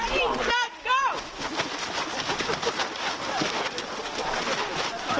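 A group of voices: a few short shouts that rise and fall about half a second in, then a busy mix of background voices and quick rustles.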